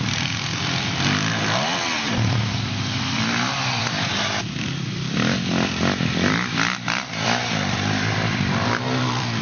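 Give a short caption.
Enduro dirt bike engines revving, the pitch rising and falling over and over as the riders accelerate and ease off.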